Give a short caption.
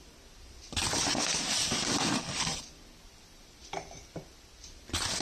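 A metal spoon scoops plain flour into a ceramic mug, scraping with light clinks against the mug.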